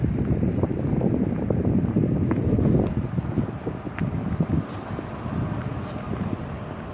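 Wind buffeting the microphone: a low, uneven rumble that swells about two and a half seconds in and eases off through the second half.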